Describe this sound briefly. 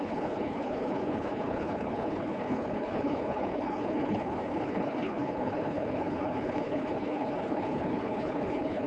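Brown & Sharpe No. 2 milling machine's spindle starting up and running steadily at 1200 RPM, its gearing giving a steady whine of several tones, while a carbide drill bores through a hardened hand file.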